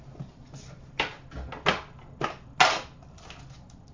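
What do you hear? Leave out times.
Trading card packs and a metal card tin being handled.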